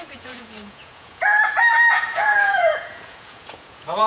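A rooster crowing once, starting about one and a half seconds in and lasting about a second and a half, its last note long and falling at the end.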